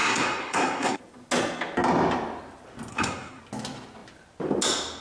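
Plastic wiring-harness push clips snapping into holes in a bare sheet-metal liftgate: a string of about nine sharp clicks at irregular intervals, some with a brief ring.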